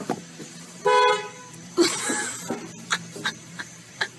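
A car horn honks once, briefly, about a second in, followed after about a second by a sharp knock, the loudest sound here, and then a few faint ticks.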